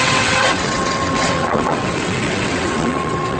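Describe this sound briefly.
Sawmill circular head saw ripping a poplar log, a steady whine from the spinning blade under the rush of the cut. The cutting rush comes and goes in three long passes.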